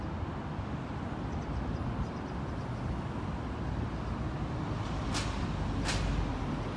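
Steady low rumble of city background noise, with two short sharp hisses about five and six seconds in.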